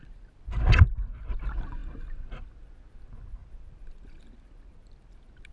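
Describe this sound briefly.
Muffled underwater sound from a camera held below the surface: a steady low rumble of moving water with a faint hiss, broken by a few sharp knocks.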